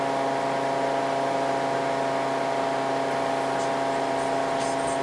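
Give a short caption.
Steady electrical hum made of several fixed tones over an even background hiss, unchanging throughout.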